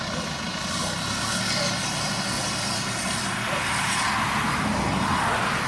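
Farm tractor's diesel engine running steadily as it drives across the field, with a broader rushing noise swelling about three and a half seconds in and easing off near the end.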